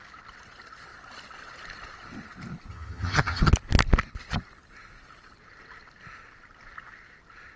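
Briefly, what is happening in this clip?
Shallow sea water sloshing and splashing around a person's legs as they wade out, over a steady hiss of lapping water.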